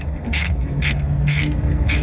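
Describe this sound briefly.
Hand socket ratchet clicking as it is swung back and forth to turn the screw of a band hose clamp on a coolant hose.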